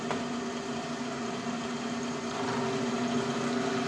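Milling machine running steadily under its servo power feed as the end mill is fed into a plastic puck held in a three-jaw chuck, cutting the puck's channel. A single click comes just after the start, and the running tone grows a little stronger about halfway through.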